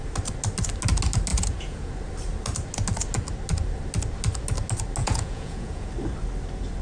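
Typing on a computer keyboard: two quick runs of key clicks with a short pause between them, stopping about five seconds in.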